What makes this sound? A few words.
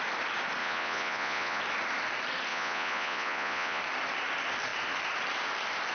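audience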